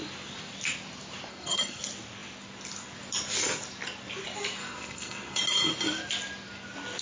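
Metal spoon clinking and scraping against a ceramic plate of rice while eating: a few separate short clinks, the sharpest and most ringing one a little under five and a half seconds in.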